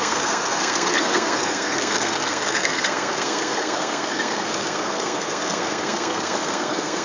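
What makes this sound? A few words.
model train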